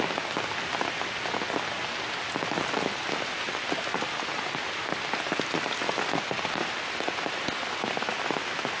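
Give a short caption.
Light rain falling on forest leaves.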